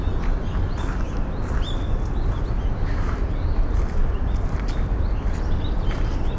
koishikawa korakuen gardens, tokyo - pond reflecting skyscrapers and white bird
garden sonority poema